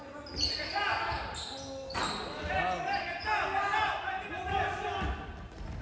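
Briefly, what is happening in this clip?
Basketball bouncing on a hardwood gym floor amid voices shouting and calling out across the court, in a large gym hall.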